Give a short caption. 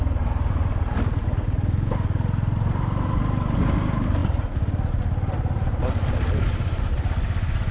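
Small 100 cc Bajaj Boxer motorcycle's single-cylinder four-stroke engine running steadily while riding on a sandy dirt track.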